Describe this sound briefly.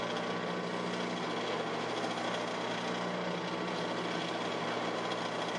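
Metal lathe running steadily, spinning a muzzleloader breech plug in its four-jaw chuck while a tool held in the tailstock chuck cuts into it: an even motor hum under a continuous rasping cutting noise.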